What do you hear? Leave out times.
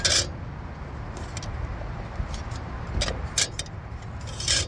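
Metal 8-inch evaporator fan blade being handled, set down and bent by hand on a metal toolbox lid. Irregular scrapes and sharp clinks.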